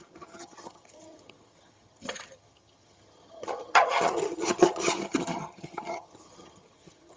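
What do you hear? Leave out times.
Small metal ash tool scraping and scooping clumped ash mixed with oil-dry absorbent across the floor of a steel Breeo fire pit.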